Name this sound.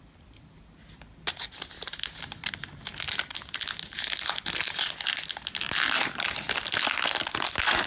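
foil wrapper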